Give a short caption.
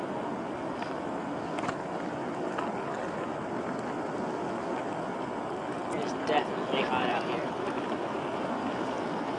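Skateboard wheels rolling on asphalt: a steady rumble with a few light clicks as the board rides over the street surface.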